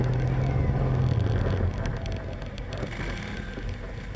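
Side-by-side UTV engine revving up as the vehicle moves off along a rough dirt trail, its low note easing off about one and a half seconds in, with rattling and clicking from the ride throughout.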